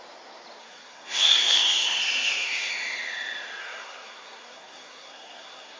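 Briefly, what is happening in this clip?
JR Central 313-series electric train starting to pull out of the platform.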